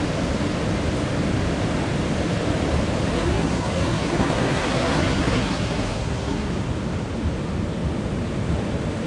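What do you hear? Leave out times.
Ocean surf.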